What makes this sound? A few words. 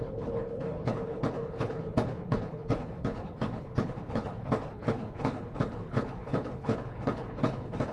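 train wheels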